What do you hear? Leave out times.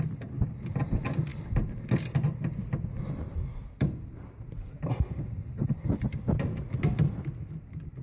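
Hand screwdriver turning a screw into the sheet-metal cover of a dishwasher's electrical junction box, with irregular clicks, taps and metal scraping as the cover and screw are handled.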